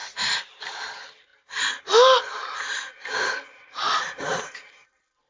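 A woman gasping and sobbing in distress: a run of sharp, ragged breaths with a short whimpering cry a little over one and a half seconds in, stopping about four and a half seconds in.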